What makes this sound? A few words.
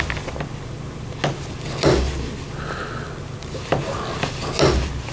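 leather hole punch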